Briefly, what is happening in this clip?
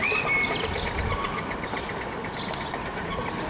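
Birds chirping.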